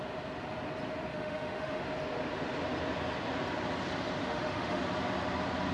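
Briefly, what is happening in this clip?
A lash-up of Union Pacific GE diesel freight locomotives led by an AC44CW approaching, the engines' drone growing steadily louder as they near. Mixed with it is the rumble of freight hopper cars rolling by on the next track.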